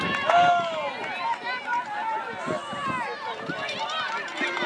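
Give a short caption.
Many voices of a sideline crowd shouting and calling out at once, overlapping continuously without clear words.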